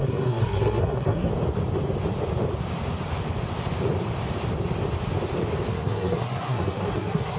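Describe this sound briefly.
River water rushing steadily over a rocky whitewater riffle, with wind buffeting the microphone.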